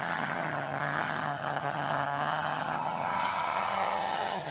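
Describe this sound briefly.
Supercharged engines of unlimited displacement-class race boats running hard at racing speed, their pitch wavering up and down.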